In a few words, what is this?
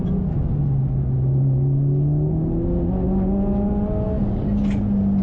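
car engine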